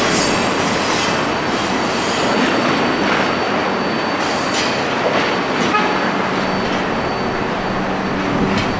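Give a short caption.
Union Pacific double-stack container train rolling past on steel rails. The noise slowly fades as the last cars pull away, with a few sharp clicks from the wheels later on.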